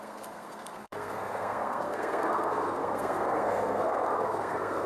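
Distant engine noise that swells to a peak about two to four seconds in and then eases off. Before it, a quieter stretch with a steady low hum ends in an abrupt cut.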